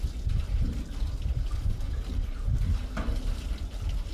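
Water from a hose spraying into the sending-unit hole of a removed motorhome fuel tank, gushing and splashing unevenly inside it as the tank is flushed of grit.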